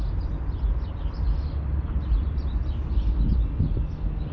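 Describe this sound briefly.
Outdoor traffic rumble, low and steady.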